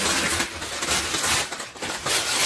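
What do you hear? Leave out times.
Gift wrapping paper being torn off a large box and crumpled.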